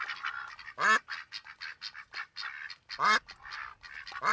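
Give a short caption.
A series of different animal calls in turn.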